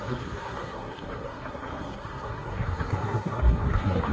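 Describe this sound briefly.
Muffled underwater noise heard through a camera's waterproof housing: a steady rush and gurgle of scuba divers' exhaled bubbles, swelling and easing, with a few short knocks.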